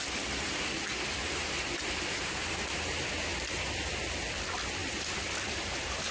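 Creek water flowing steadily, with short sharp ticks about once a second over it.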